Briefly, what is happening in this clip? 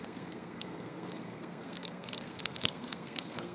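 Small clicks and crinkles of fingers picking at a knotted cord with a small metal piece.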